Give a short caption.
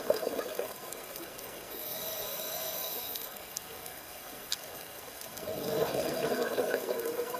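A scuba diver's breathing through a regulator underwater.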